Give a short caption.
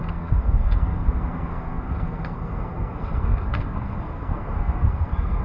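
A baseball bat hitting a pitched ball.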